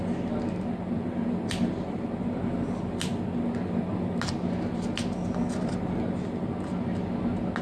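Sharp plastic clicks, about five spread over several seconds, as the back cover of a Samsung Galaxy M22 phone is pried off by hand and its retaining clips snap loose from the frame.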